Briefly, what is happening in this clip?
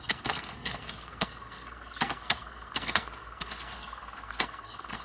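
Hand hoes chopping into the soil of a chili bed.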